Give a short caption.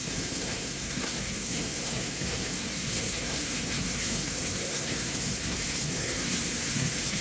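Diced onion sizzling in oil in a frying pan: a steady, gentle hiss.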